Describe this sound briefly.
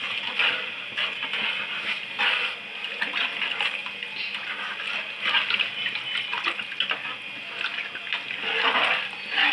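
Metal ladle stirring thin kadhi, a gram-flour and buttermilk mixture, in a metal pot: irregular sloshing and swishing of the liquid, with now and then a sharp clink of the ladle against the pot.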